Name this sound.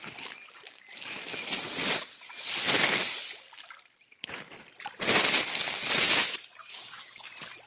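water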